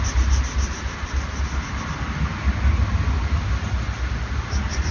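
Graphite pencil shading on drawing paper: faint, rapid back-and-forth hatching strokes that scratch for about the first two seconds, then a few more near the end.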